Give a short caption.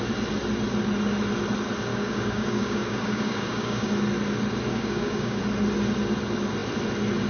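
Steady low mechanical hum of a running motor.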